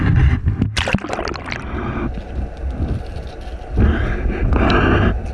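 Water splashing and gurgling against a camera as it is dipped beneath the sea surface, with a few sharp splashes about half a second in, then a muffled, steady underwater rumble.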